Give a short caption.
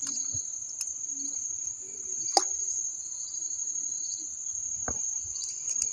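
Steady high-pitched drone of insects.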